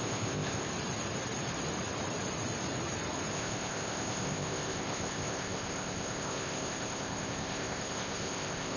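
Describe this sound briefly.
Steady, even hiss with a continuous high-pitched insect drone over it, unchanging throughout.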